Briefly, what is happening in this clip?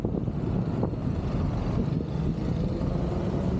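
Motorcycle engine running steadily while riding, with a dense low rumble of road and wind noise.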